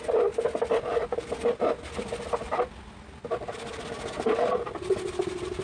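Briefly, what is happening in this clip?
Wet hand-sanding with 220-grit sandpaper on a sanding block, scrubbed back and forth over a resin-coated carbon-fibre mirror cover in soapy water.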